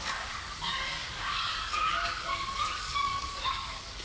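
Macaque giving high-pitched whimpering squeals, a string of short calls starting about a second in, with a longer held note near the end.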